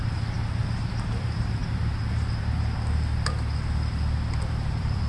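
Steady low background hum, with a faint click about three seconds in.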